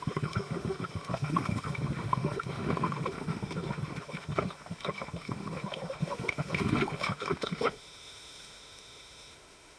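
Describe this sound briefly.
Underwater water noise heard through a camera held below the surface: a dense crackling wash that swells and dies down in stretches.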